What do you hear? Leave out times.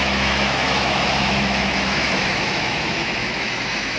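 A vehicle passing on the wet, snowy road.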